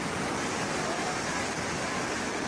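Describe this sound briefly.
Swollen, muddy floodwater from a cloudburst rushing past, a steady loud rush of water.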